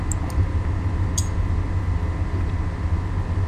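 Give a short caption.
A few faint computer mouse clicks, spaced irregularly, over a quiet background hum.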